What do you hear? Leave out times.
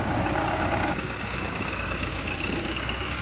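Tractor's diesel engine running as its front loader lifts and tips buckets of soil into a trailer. The sound drops out briefly a few times.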